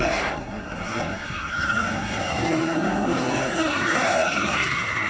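A car drifting: its engine revs rise and fall repeatedly while the tyres squeal and skid on the pavement.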